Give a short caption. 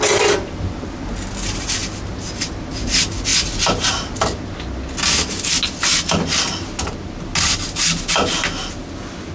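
Raw chicken breasts in a pot being salted and rubbed by hand.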